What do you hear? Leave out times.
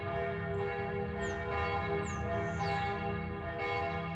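Church bells ringing in a full peal, several bells swung together so that their strokes overlap steadily.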